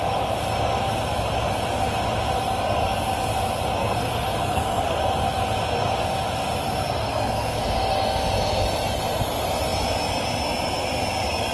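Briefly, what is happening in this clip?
Electric balloon pump running steadily, a constant motor whine over a rush of air as it blows up a large balloon.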